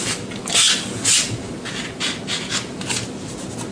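Game cards being handled, sliding and rustling against each other and the table: two louder swishes about a second in, then a run of softer ones.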